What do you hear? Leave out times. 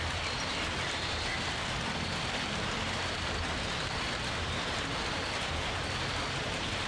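Steady rain falling, an even dense hiss with a low rumble underneath.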